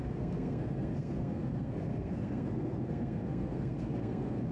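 Steady, loud cabin drone of an Airbus A320-212 in flight: engine and airflow noise heard from a window seat, even and unchanging.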